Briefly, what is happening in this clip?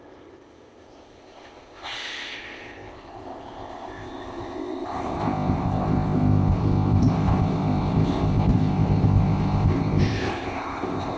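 Frankfurt N-type tram car, built 1963, rolling slowly on its rails.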